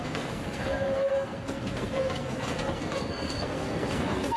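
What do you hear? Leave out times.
Freight train of steel hopper cars rolling past close by. The wheels clatter over the rail joints.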